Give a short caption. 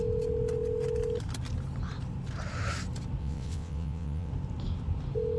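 Telephone ringback tone of an outgoing call ringing unanswered.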